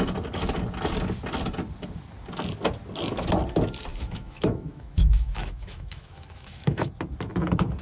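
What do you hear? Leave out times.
Socket ratchet clicking in quick, repeated strokes as a bolt is unscrewed.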